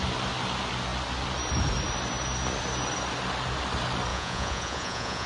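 Steady outdoor background noise with a low hum, like distant road traffic, and one dull low thump about one and a half seconds in.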